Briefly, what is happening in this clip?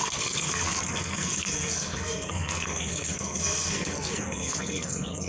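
A steady stream of water poured from a stainless steel bowl, splashing into a flowerpot already full of water.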